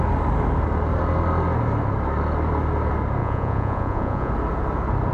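Steady low rumble of a car on the move, with busy street noise around it.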